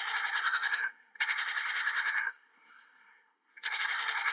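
Domestic goat bleating: three long, quavering bleats of about a second each, with short pauses between them.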